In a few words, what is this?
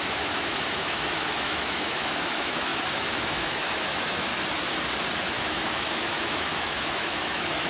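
water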